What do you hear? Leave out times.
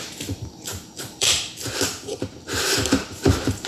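Fingers packing fermented rice and fish (burong isda) down into a glass jar. Irregular crinkling and squishing with small knocks against the glass.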